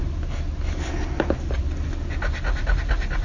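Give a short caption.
Graphite pencil sketching on sketchbook paper: faint, quick scratchy strokes, with a few sharper clicks now and then.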